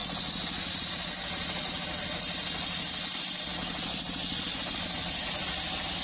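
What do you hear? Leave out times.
Homemade circular sawmill running steadily, its blade ripping lengthwise through a log with a high sawing hiss over the machine drone.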